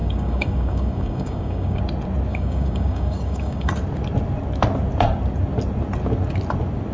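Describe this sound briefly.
Onion, blended ingredients and tomatoes cooking in oil in a rice cooker's inner pot, with faint scattered crackles of frying.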